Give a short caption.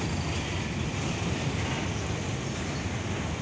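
Babaranjang coal train's open-top gondola wagons rolling past on the rails: a steady, even rumble of steel wheels on track.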